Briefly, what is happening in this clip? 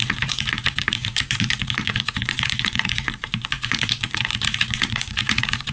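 Continuous typing on a custom LSJ Ares mechanical keyboard with Gateron Ink switches lubed with Krytox 205g0, a carbon fibre half plate, GMK Camping keycaps and a 1 mm neoprene sheet inside to dampen the sound. The keystrokes come in a steady stream.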